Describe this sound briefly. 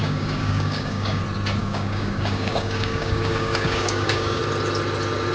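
Reef aquarium filtration: water trickling and dripping in the sump, with scattered small drip ticks, over the steady hum of the pumps.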